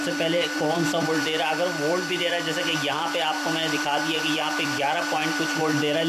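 Server power supply's cooling fan running with a steady whine under a man's voice.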